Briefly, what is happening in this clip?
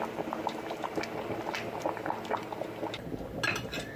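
A pot of food simmering with small bubbling pops while a metal spoon serves from it onto a ceramic platter.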